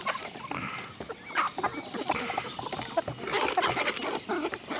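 Barred hen pecking corn off bare wooden boards: irregular quick beak taps, with a few soft clucks among them.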